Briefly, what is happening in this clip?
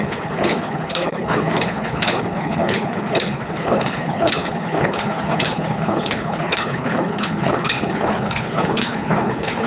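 Belt-driven oil expeller and mill machinery running steadily while pressing oilseed into cake: a constant low hum under rapid, irregular mechanical clattering and knocking.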